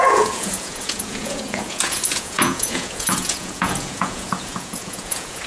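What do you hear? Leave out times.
A dog's claws clicking and tapping on a concrete floor as it walks and sniffs about.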